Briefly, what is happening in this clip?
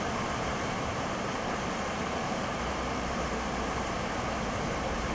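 Steady rushing of a brook's water running over rocks.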